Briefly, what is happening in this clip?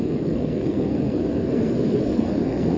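Steady low rumble of wind buffeting the microphone, with surf breaking on the beach.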